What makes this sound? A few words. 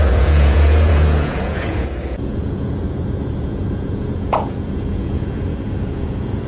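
bus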